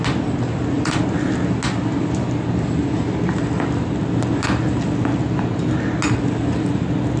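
A spoon stirring water into gram flour (besan) to make a thick batter in a bowl, with a few sharp clicks as the spoon knocks against the bowl's side.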